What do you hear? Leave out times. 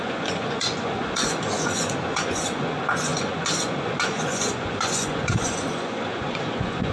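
Metal spoon clinking against a stainless steel plate while scooping rice, about ten sharp clinks spread irregularly through, over a low steady hum.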